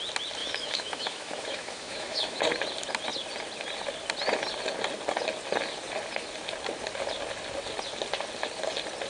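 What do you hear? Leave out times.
Bicycle tyres crackling and crunching over a loose gravel track.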